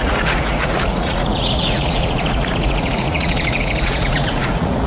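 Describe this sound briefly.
Birds chirping in short calls.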